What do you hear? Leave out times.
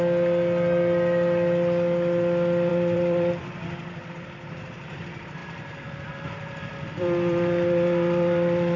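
Ship's horn of the passenger liner KM Bukit Raya giving long, deep, steady blasts.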